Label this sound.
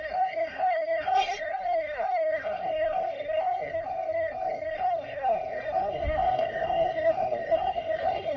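siren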